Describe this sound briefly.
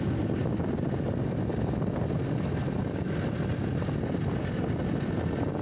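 Steady wind and road noise from a ride in an open vehicle, with wind rushing over the microphone.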